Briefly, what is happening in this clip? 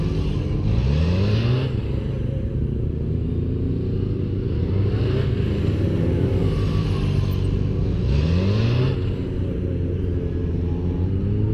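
Motorcycles riding tight circles close past.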